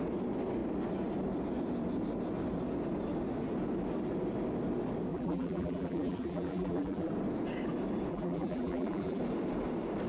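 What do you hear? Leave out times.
Moscow Metro train running at speed through a tunnel, heard from inside the carriage: a loud, steady rumble of wheels on rails and tunnel noise.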